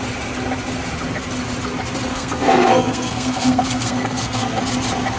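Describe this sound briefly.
SAGA A3 Pro sheet-fed decal cutting plotter running as its knife head cuts a holographic sticker sheet: a steady motor hum.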